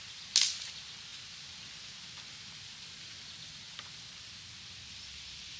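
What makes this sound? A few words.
crack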